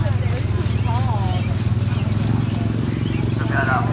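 Voices talking in the background over a steady low hum, with livelier talk near the end.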